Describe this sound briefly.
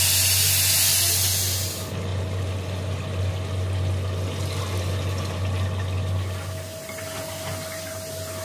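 Pressure cooker releasing steam as its weight valve is lifted with a spoon.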